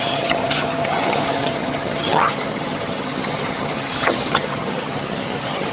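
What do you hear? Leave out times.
Insects chirping in high, repeated trills over a quiet background.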